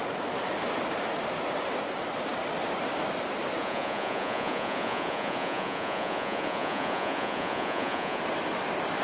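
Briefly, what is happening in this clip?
Låtefossen, a 165 m waterfall in Norway, and the white-water river at its foot rushing over boulders at close range: a loud, steady rush of falling water without a break.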